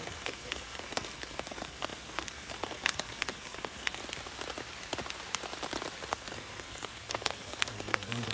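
Rain pattering on the tent's fabric, heard from inside the tent: a steady hiss with many sharp, irregular drop hits.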